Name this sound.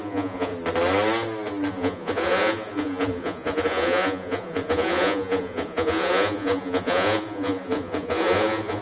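motorcycle engine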